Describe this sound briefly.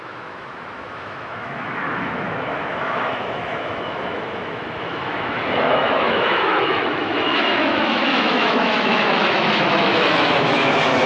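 Boeing 767-300 freighter's twin jet engines at take-off power, rumbling as it rolls, lifts off and climbs toward the listener.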